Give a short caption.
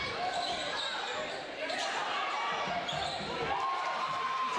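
Live gym sound of a basketball game: a ball dribbling on the hardwood floor among shouting voices and high squeaks, echoing in a large hall.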